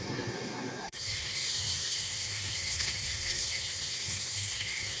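Coral trout fillets sizzling in a cast-iron frying pan on a gas stove: a steady frying hiss that starts abruptly about a second in.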